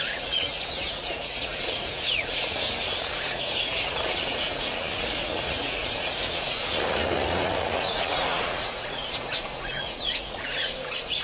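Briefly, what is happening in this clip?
Outdoor bush ambience: many birds chirping and calling over a steady hiss.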